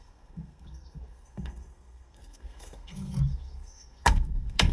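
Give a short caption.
Bricks and lumps of mortar being knocked off a garden wall by hand and dropped into a steel wheelbarrow.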